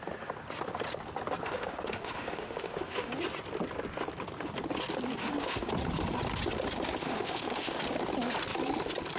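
Crated young racing pigeons shuffling, rustling and cooing in their transport boxes, a dense patter of small clicks with short scattered calls that grows louder about halfway through.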